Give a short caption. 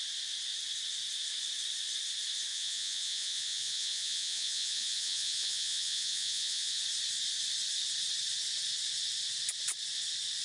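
Steady high-pitched drone of an insect chorus, unbroken throughout, with a few sharp clicks scattered through it.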